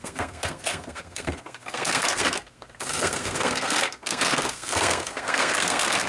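Clear plastic zip-lock bags packed with resin model-kit parts crinkling as they are picked up and moved, the loose parts clattering against each other inside, with a short lull about two and a half seconds in.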